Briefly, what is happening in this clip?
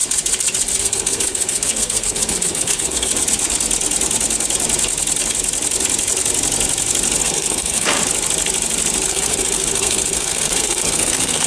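Small model steam engine with two cylinders running fast: a rapid, even clatter of piston strokes over a steady hiss.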